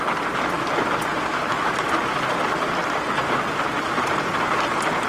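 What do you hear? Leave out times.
Steady rain falling, an even hiss with scattered faint drop ticks and no thunder.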